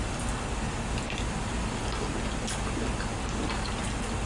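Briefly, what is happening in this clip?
Close-up eating sounds: chewing and wet mouth sounds with scattered sharp clicks and smacks.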